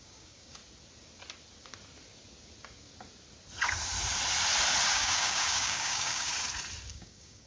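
Water poured from a plastic bottle into a hot pan of rice on a wood fire, hissing and sizzling for about three seconds with a sudden start partway through.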